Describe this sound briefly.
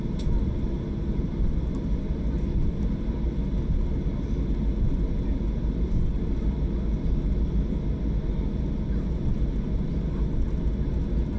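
Steady low rumble of a jet airliner heard from inside the cabin as it taxis, engines at low thrust, with a faint high steady whine and a few light clicks.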